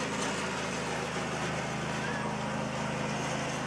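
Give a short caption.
Riding lawn tractor's small engine running, growing louder as it approaches.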